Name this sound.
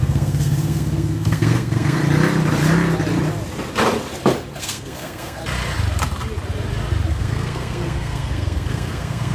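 motorcycle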